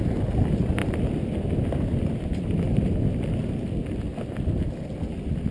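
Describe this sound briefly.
Specialized Demo 8.1 downhill mountain bike rolling fast over a dirt trail: a steady low rumble of tyres and bike, with wind buffeting the microphone.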